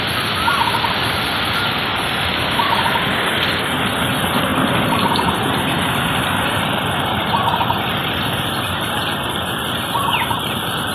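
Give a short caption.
Steady hiss of a water spray falling onto garden plants and leaves.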